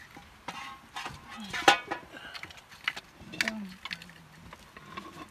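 Irregular scraping and clicking as roasted sheep meat is worked against a curved blade, with a sharp knock about one and a half seconds in. A few short vocal calls come in between.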